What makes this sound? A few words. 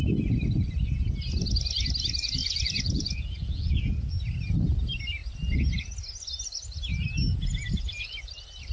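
songbird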